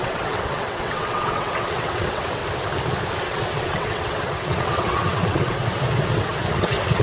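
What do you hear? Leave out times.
River water flowing with a steady rushing sound.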